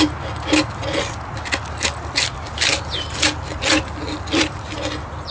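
Large fixed-blade knife, a Survive! Knives GSO-10, scraping bark off an oak log in rough repeated strokes, about two a second.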